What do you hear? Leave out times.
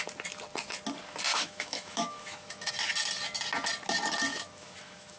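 Mascarpone being scraped out of its plastic tub into a stainless steel mixing bowl: quiet, irregular clicks and taps of the tub and utensil against the bowl.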